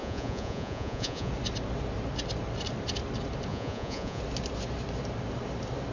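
Light clicks and scratches of hands handling a plastic cordless phone handset while cleaning its charging contacts, scattered irregularly over a steady low hum.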